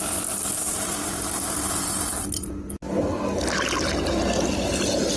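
Tap water running into a stainless-steel bowl of basmati rice, filling it to wash and soak the grains. The flow breaks off for a moment about two and a half seconds in, then carries on.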